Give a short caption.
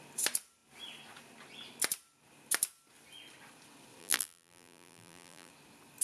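Pneumatic nail gun firing small pins through carpet into a hardwood trailer bunk.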